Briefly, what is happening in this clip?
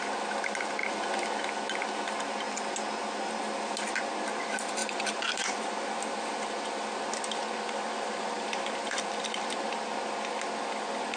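Hand tools and small metal parts being handled during a repair: scattered light clicks and taps over a steady hum.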